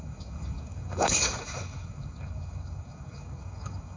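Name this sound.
golf ball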